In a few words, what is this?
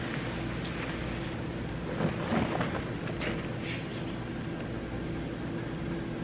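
griddle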